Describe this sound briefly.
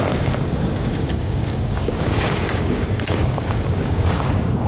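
A spinning reel being cranked to retrieve a lure, giving a faint gear whirr.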